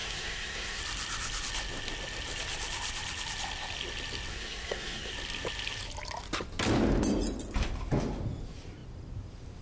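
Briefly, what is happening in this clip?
Water running into a sink.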